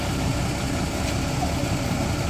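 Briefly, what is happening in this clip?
Vehicle engines idling steadily, a low, even engine sound with no revving.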